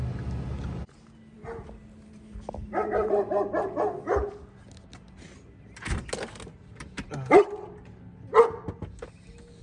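A dog barking: a quick run of barks about three seconds in, then two loud single barks about a second apart near the end.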